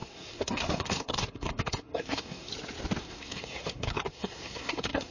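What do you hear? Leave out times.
Dishes, cups and utensils clattering and knocking irregularly as they are hand-washed in a stainless steel kitchen sink, with water running from the tap.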